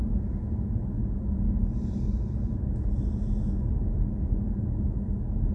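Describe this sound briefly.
Steady low road and tyre rumble inside the cabin of a BMW i4 M50 electric car on the move, with a faint steady hum and no engine note.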